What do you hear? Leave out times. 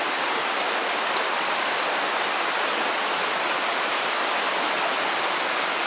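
Steady, even rushing hiss that does not change.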